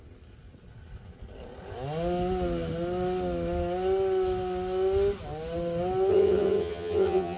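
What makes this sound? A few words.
chainsaw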